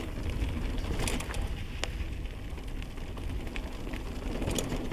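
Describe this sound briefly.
Mountain bike descending a dirt singletrail: continuous rattling and tyre noise over the rough ground.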